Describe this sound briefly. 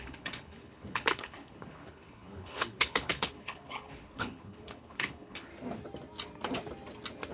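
Casino chips clicking and clacking as they are stacked and set down on the table's betting spots.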